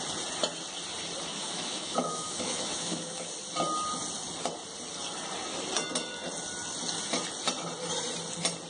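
Butter melting and sizzling in a kadai over a gas flame, a steady hiss with a few light clicks.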